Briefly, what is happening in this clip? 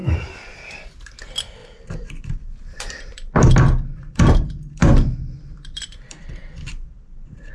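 Metal clicks, taps and scraping as a Moen Posi-Temp cartridge and its tight retaining clip are worked into the brass shower valve body by hand and with pliers.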